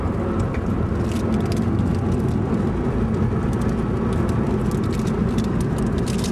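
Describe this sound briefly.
A car driving, its engine and road noise steady throughout.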